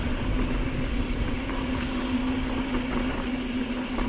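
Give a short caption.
Mountain bike rolling along a dirt fire road: a steady hum from the moving bike over heavy wind rumble on the helmet or handlebar camera's microphone.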